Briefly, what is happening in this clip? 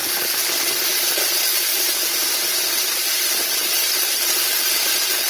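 Mixed vegetables and spices frying in hot mustard oil in a wok, giving a steady sizzling hiss.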